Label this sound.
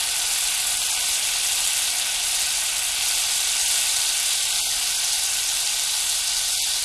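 frying pan sizzle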